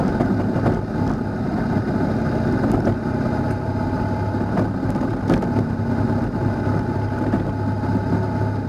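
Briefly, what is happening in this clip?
Motorcycle engine running at a steady cruise on a gravel dirt track, with scattered ticks of loose stones under the tyres.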